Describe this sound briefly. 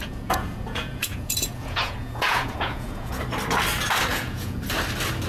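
Hand shears cutting thin mirror-polished sheet metal: irregular sharp snips and metallic clinks, with the sheet flexing and rattling.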